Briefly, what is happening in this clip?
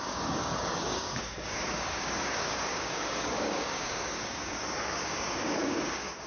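High-pressure water jet from a QPT by STARQ QT-30 commercial pressure washer spraying steadily against a muddy car tyre and body panel, a hard hiss of water blasting mud away.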